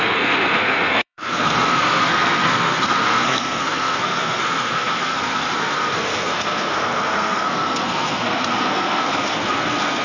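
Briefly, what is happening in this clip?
Heavy hail pelting down onto the roof and ground.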